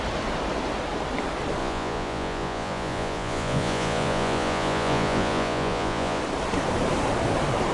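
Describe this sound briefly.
Ocean waves.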